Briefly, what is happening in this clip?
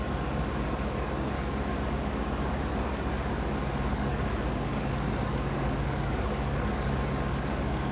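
Steady machine hum of an SNK Nissin BP130 CNC horizontal boring mill as its rotary pallet table turns.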